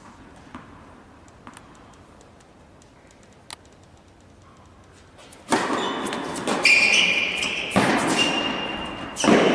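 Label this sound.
tennis ball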